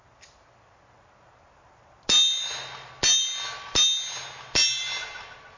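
Five shots from a Colt Trooper .357 Magnum revolver, beginning about two seconds in and coming roughly one a second. Each crack is followed by a metallic ringing that dies away slowly, the ring of a struck steel target.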